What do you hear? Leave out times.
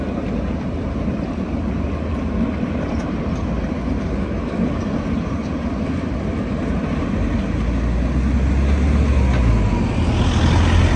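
Street traffic with a tram going by.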